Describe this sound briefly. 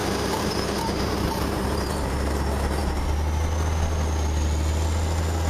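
Heavy diesel engines of a Caterpillar D6N bulldozer and a tracked tile plow running under load in a field.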